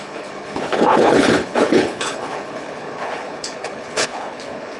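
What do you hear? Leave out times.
Metal clinking and clanking in irregular clusters, with quieter gaps between, over a low steady hum.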